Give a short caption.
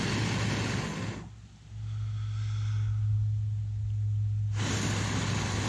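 A man blowing long, steady breaths into a small wood stove to coax smouldering fungus tinder and twigs into flame.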